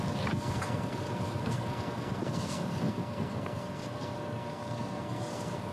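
Applause: a roomful of people clapping steadily.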